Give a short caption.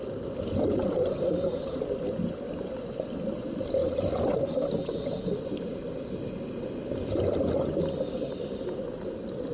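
Underwater recording of air bubbling.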